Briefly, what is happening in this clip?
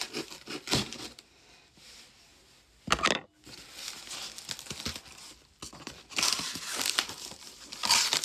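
Cardboard shipping box being opened by hand, with scissors at the tape: irregular tearing, crinkling and rustling of cardboard and packaging.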